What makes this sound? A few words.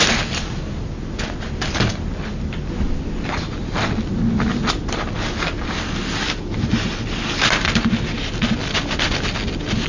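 fabric rustling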